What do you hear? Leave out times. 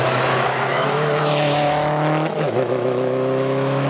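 Subaru Impreza WRX STi rally car's turbocharged flat-four engine at full effort on a stage, its pitch repeatedly climbing and dropping as it is driven hard through the gears.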